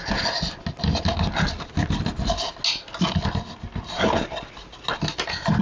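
Scattered clicks, scrapes and rustles of hands working wires and small parts on a wooden scale frame, in an uneven run of short knocks.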